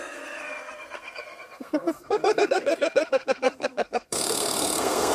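A loud run of short pitched pulses, about five a second, which cuts off abruptly about four seconds in. A Sawzall reciprocating saw then starts cutting through a motorcycle wheel with a steady rasp.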